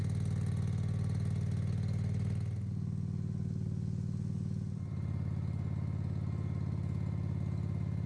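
Yard-Man garden tractor engine running steadily at a constant speed while towing a non-running John Deere 425 garden tractor. Its pitch and level shift slightly a few times.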